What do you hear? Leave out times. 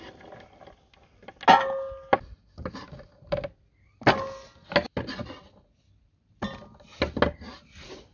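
Green beans being chopped with a kitchen knife on a wooden cutting board.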